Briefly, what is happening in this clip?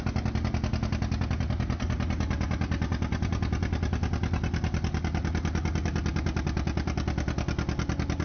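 Old green John Deere two-cylinder tractor engine under load pulling a weight sled, its exhaust making a rapid, even popping beat that holds steady throughout.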